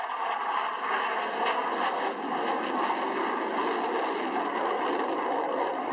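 F-16 fighter jet in flight, its jet engine a loud, steady rush of noise that swells about a second in and then holds.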